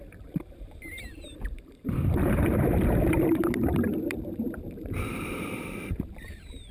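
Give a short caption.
Scuba regulator breathing, heard underwater through a GoPro dive housing.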